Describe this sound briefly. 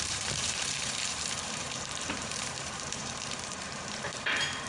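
Shallots, garlic, candlenuts and shrimp paste (terasi) sizzling and crackling in a little oil in a ceramic frying pan.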